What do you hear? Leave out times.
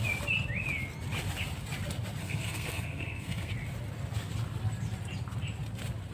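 Rustling and snapping of dry undergrowth being handled, with birds chirping.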